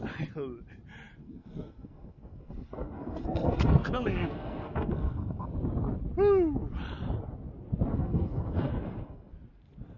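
Gusting wind buffeting the microphone, building about two and a half seconds in. A man gives short wordless exclamations over it, including a rising-then-falling whoop about two-thirds of the way through.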